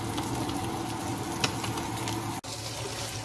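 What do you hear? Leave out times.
Flour-dredged smelt frying in oil in a nonstick pan, a steady sizzle.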